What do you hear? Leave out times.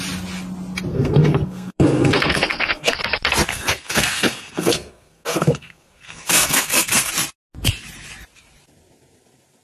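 Close handling sounds of tidying: jewelry and small items clicking and rustling as they are set into trays and a drawer.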